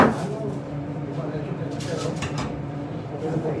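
Kitchen knife cutting a tomatillo in half, the blade knocking sharply once onto the foil-covered wooden board just after the start. A few faint clicks follow about two seconds later.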